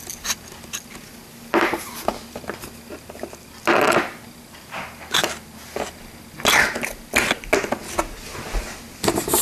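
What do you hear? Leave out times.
Hands handling small plastic toy figures and a plastic dish: scattered short taps, scrapes and rustles, a few of them louder knocks.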